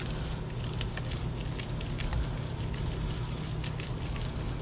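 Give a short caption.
Hand-operated cone-type wheel-bearing grease packer being pressed down to force grease through a wheel bearing, giving scattered small clicks.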